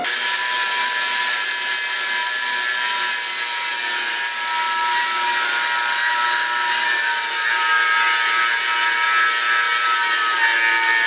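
Angle grinder with a thin cut-off wheel cutting through a layered steel billet: a steady motor whine over the hiss of the wheel on steel, starting about half a second in.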